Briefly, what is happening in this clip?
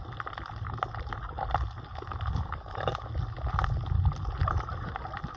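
Underwater sound of water moving around a snorkeler's camera: muffled gurgling and sloshing, with low rushing surges that come and go and many faint clicks throughout.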